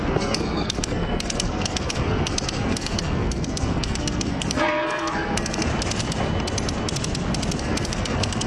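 A lever-operated come-along hoist's ratchet clicking rapidly as its handle is pumped back and forth, drawing the conveyor belt tight for splicing. Under it runs a loud, steady rumble, and there is a brief squeal about four and a half seconds in.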